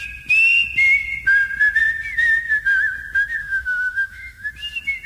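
A tune whistled by mouth, its notes stepping up and down, at times with a second whistled line alongside.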